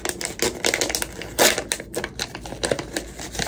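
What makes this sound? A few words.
paper packet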